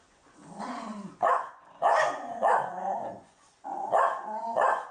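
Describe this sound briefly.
Puli dogs play-growling and barking at each other, in two runs of growls with sharp barks.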